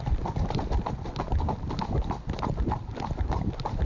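Hooves of a ridden horse striking a dirt-and-gravel track, heard close from the saddle: a steady rhythm of several hoof strikes a second.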